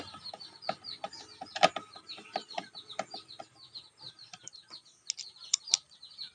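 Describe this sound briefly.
Birds chirping quickly and repeatedly in short falling calls.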